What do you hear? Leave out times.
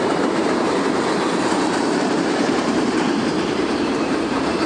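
Freight cars of a manifest train rolling past on steel rails: a loud, steady rumble of wheels on track that keeps on without a break.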